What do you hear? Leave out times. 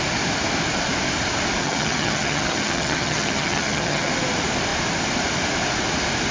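Waterfall pouring over rock ledges into a river: a loud, steady rush of falling water.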